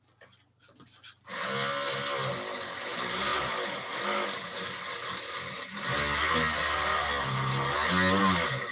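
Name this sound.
rotary tool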